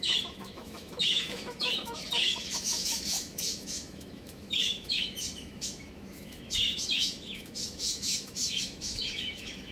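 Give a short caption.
Young chickens peeping and chirping in rapid high-pitched bursts that come and go.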